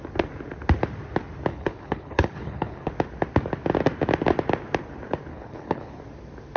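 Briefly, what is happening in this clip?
Aerial fireworks display.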